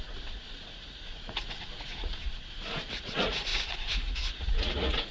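Rustling, with scattered light clicks and scuffs and a low rumble about four and a half seconds in, over a steady hiss.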